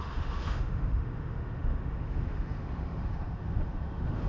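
Steady rumble of road traffic on a town street, with a brief louder hiss in the first second.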